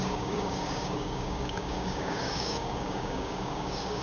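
Graphite pencil sketching on watercolour paper: a few short, faint strokes of the lead across the sheet as cloud shapes are marked out.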